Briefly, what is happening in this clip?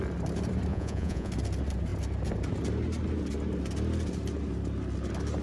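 Polaris RZR side-by-side's engine running steadily under way on a dirt trail, heard from inside the open cab.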